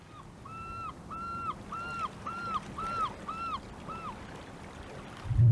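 A gull calling in a quick series of about eight short, matching calls over a steady wash of sea waves. A loud low rumble starts near the end.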